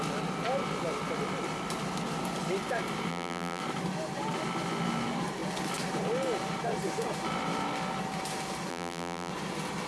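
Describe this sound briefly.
Jeep CJ5's V8 engine running steadily at low speed as the Jeep crawls up a rock step, with faint voices over it.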